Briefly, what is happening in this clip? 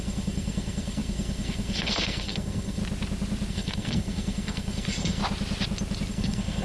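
Vehicle engine idling with a steady, rapid low pulse.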